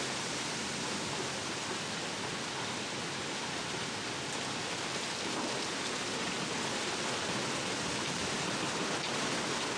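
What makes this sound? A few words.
rain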